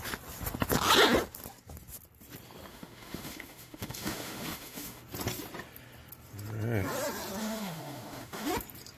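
Zipper on a padded nylon tripod carrying bag being pulled open along its length, with the bag's fabric rustling. The loudest zip comes about half a second in.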